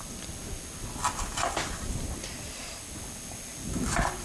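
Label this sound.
knife chopping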